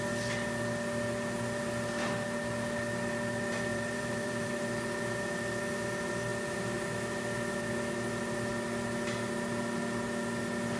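Industrial thermoforming machine running: a steady mechanical hum with several constant whining tones, and a couple of faint clicks.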